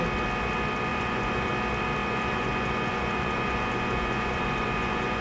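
Simulated CNC lathe machine sound from the Swansoft SSCNC simulator, with the spindle running during a G71 turning cycle: a steady mechanical hum with several constant whining tones.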